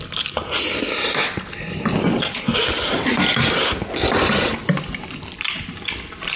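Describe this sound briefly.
Spoons and chopsticks clinking and scraping against ceramic bowls and plates, with chewing, as several people eat soy-sauce marinated crab with rice: many short clicks scattered throughout.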